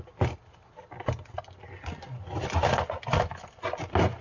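A mini camp stove's retail package being opened by hand: scattered clicks and crinkles at first, then busier rustling with a few louder knocks in the second half.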